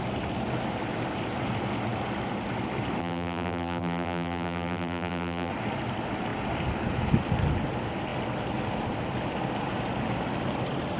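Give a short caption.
Steady rush of water pouring over a concrete spillway dam.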